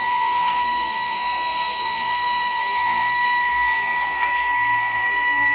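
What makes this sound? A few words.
electric motor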